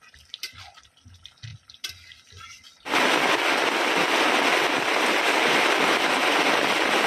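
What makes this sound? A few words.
rain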